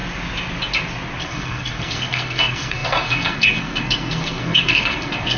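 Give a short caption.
Wet squelching of a bread slice being pressed and turned by hand in thick gram-flour batter in a steel bowl, over irregular light crackling of hot cooking oil.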